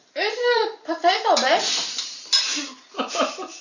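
A spoon and chopsticks clinking against ceramic bowls and plates while people eat at a table.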